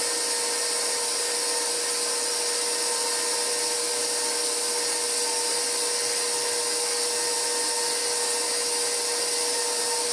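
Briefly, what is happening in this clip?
Electric stand mixer running steadily with a constant motor whine, its beater creaming butter and sugar together.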